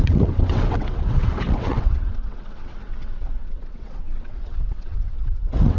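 Wind buffeting a body-worn camera's microphone as a low rumble, stronger from about one and a half seconds in, with rustling and knocks of a rifle and sling being handled.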